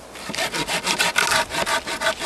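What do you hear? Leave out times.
Hand saw cutting through wood in rapid, even back-and-forth strokes, stopping briefly several times and starting again.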